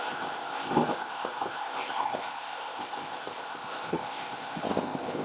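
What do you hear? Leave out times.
BURT wood lathe running with a gouge cutting a spinning blank of wood and resin: a steady machine hum under continuous scraping, with frequent short clicks as the tool meets the uneven surface.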